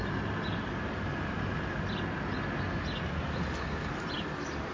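Gas grill burners burning with a steady rushing noise, with faint short high chirps scattered through it.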